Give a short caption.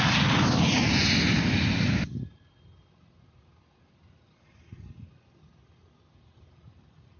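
Jet airliner's engines on a takeoff run.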